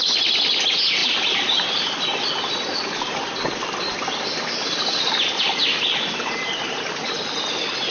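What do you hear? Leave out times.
Nature ambience of a flowing stream with birds singing over it.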